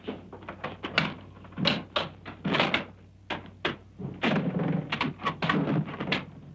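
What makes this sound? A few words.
banging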